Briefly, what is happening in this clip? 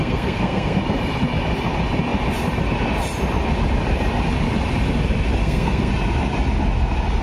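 Express passenger train's coaches rolling past close by at speed, a loud steady rush of wheels on rail.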